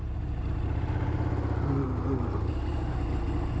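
Panhead V-twin motorcycle engine running at low speed as the bike rolls slowly, its exhaust giving a steady, evenly pulsing beat.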